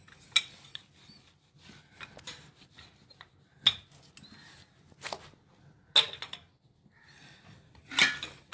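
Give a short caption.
Rolling pin rolling out stuffed paratha dough on a floured tabletop: a rubbing, scraping sound broken by about five sharp knocks of the pin against the surface.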